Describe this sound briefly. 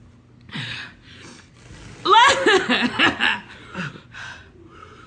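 A woman laughing hard: a few breathy snickers.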